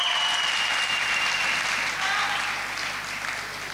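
Audience applauding, loudest at first and gradually dying away, with a few voices cheering over it in the first couple of seconds.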